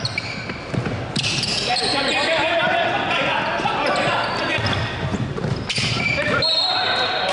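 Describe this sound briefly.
A basketball bouncing on a wooden gym floor during a game, with players' voices calling out across the hall.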